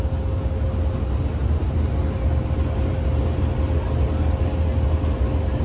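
Pakistan Railways GEU-40 diesel-electric locomotive's engine running close by, a steady deep rumble, as the locomotive creeps up to couple onto the train. A thin steady whine sits over it and stops near the end.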